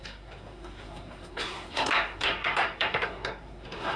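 Table football in play: a quick flurry of hard knocks and clacks as the ball is struck by the plastic figures and rattles against the rods and table walls, starting about one and a half seconds in and lasting about two seconds.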